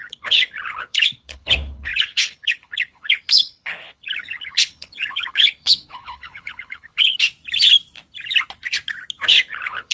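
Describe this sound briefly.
Budgerigars chirping and warbling in a rapid, unbroken chatter of short high notes.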